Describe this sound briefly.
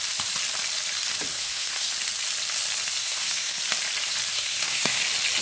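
Food frying in hot oil in a pan.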